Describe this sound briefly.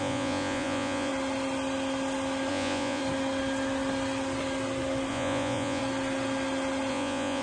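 Vacuum cleaner running steadily: a constant rush of air over an even motor hum.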